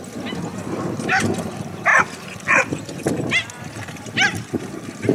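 A small dog barking in short, high yaps, about six times, the two loudest close together in the middle. Horse hooves and carriage wheels rumble underneath.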